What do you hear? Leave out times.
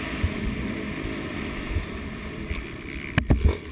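Dirt bike engine being ridden hard on a motocross track, its pitch rising and falling again and again as the rider revs and shifts through the gears, with frequent low thumps.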